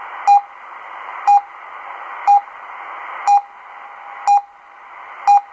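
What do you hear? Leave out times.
RWM time signal on 9996 kHz shortwave from a Degen DE1103 receiver's speaker.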